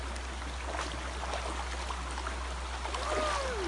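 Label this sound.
stream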